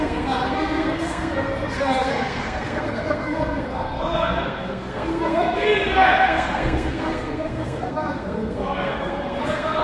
Campolide, Portugal - Jogo da bola
Jogo de futebol gravado no campo do Liberdade Atlético Clube, no Bairro da Liberdade, Lisboa.
25 October 2014, 17:52